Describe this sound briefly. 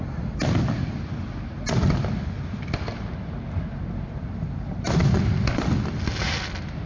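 Aerial fireworks display going off.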